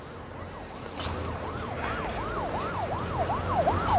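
Ambulance siren in a fast rising-and-falling yelp, about three sweeps a second, growing louder as it approaches.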